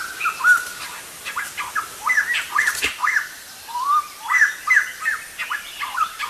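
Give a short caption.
Small birds chirping and twittering in quick runs of short notes.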